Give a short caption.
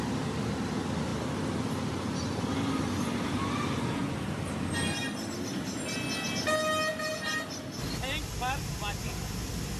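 Heavy truck engine and street traffic rumbling steadily, with vehicle horns sounding.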